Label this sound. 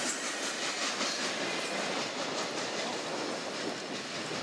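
freight train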